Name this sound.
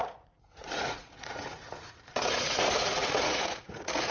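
pebbles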